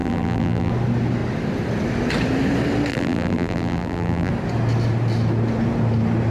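Steady engine hum and road noise of a moving car, heard from inside, with a low tone that rises and falls about the middle. Two sharp clicks come a little under a second apart.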